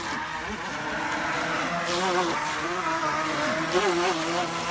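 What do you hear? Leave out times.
Twin 380 electric motors of a toy RC speedboat whining at speed, the pitch wobbling up and down as the boat turns.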